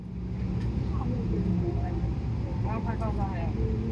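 Steady low rumble of a Boeing 777-300ER cabin in flight, with faint talking over it.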